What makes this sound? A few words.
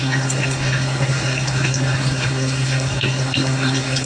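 cat drinking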